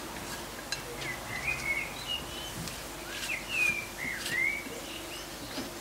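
A bird chirping: a run of short, sliding chirps from about a second in until near the end, over faint soft rustles and clicks of filo pastry sheets being pressed into a dish and a low steady hum.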